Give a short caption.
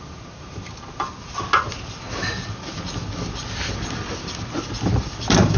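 Screwdriver driving the sleeve-retainer screws into a 1942 Harley-Davidson WLA star hub: scattered small metal clicks and taps.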